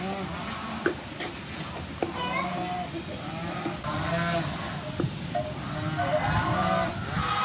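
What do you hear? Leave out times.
Diced tomatoes frying and sizzling in a frying pan, stirred and scraped with a wooden spatula.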